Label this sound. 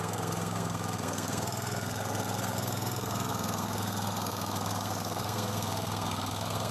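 mini dumper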